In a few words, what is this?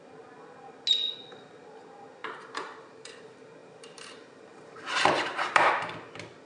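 security device beep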